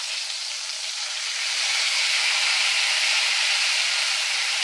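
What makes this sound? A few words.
frying chicken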